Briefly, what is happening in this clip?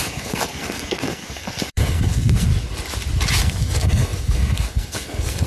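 Footsteps on a dirt woodland path: irregular scuffs and crunches of walking.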